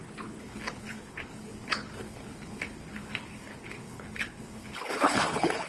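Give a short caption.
Close-up chewing of crisp cucumber, with scattered sharp crunches and wet mouth clicks.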